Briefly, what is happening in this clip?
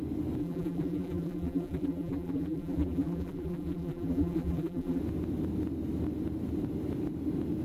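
Steady cabin noise of a Boeing 737-800 in the climb, heard from inside the cabin: a low, unchanging drone from its CFM56-7B turbofan engines and the rush of air past the fuselage.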